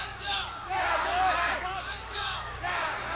Zhongshan N. Rd., Taipei City - Outrageously day
government dispatched police to deal with students, Students sit-in protest, Students do not have any weapons, tools, Occupied Executive Yuan
Riot police in violent protests expelled students, All people with a strong jet of water rushed, Riot police used tear gas to attack people and students
Binaural recordings, Sony PCM D100 + Soundman OKM II
Zhōngxiào West Rd, 41號米迪卡數位有限公司, 24 March, 04:45